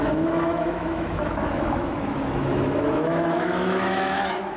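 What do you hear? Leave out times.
Lamborghini Huracán's V10 engine accelerating up the hill.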